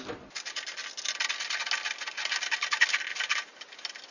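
A rapid, even run of small ratcheting clicks as the rear turn-signal mount is fastened by hand, thinning to a few scattered clicks near the end.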